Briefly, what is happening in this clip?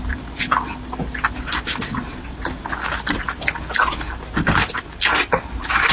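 Close-miked chewing and mouth clicks of someone eating soft layered mousse cake.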